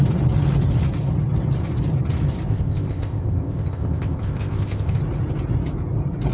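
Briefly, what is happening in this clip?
Car driving, heard from inside the cabin: a steady low rumble of engine and road noise.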